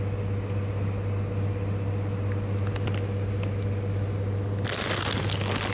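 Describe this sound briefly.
Plastic snack bag crinkling in three spells of sharp rustles, with some crunching as the snack is eaten, over a steady low electrical hum.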